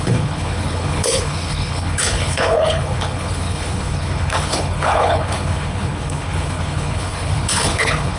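A metal spoon clinking and knocking against a pressure cooker pot now and then, the sharpest knock about half a second in, over a steady low hum.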